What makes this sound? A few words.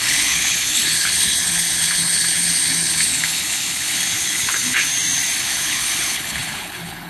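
toy helicopter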